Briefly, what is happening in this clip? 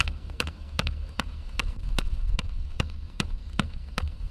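A hammer striking a thin metal tent stake again and again, driving it into the ground at a tarp corner.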